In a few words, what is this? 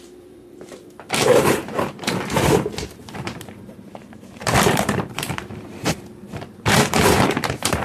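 plastic bag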